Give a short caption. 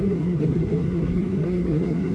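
Cabin noise inside a Boeing 737-800 taxiing, heard from a window seat beside the wing: the CFM56-7B turbofans running at taxi power, a steady drone with a low, even hum.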